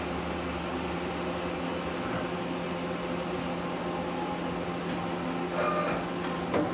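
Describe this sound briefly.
Hitachi Seiki HITEC-TURN 25G CNC lathe running a program, its spindle turning at 250 RPM: a steady machine hum with a few held tones.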